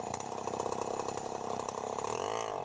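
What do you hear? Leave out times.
Two-stroke chainsaw ripping an Antipolo log lengthwise into boards.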